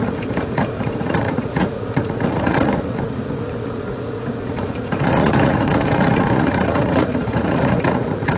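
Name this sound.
exercise wheel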